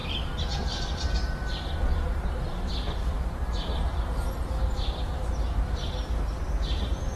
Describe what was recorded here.
every morning aproximatelly at 7:00 we hear the church bells ringing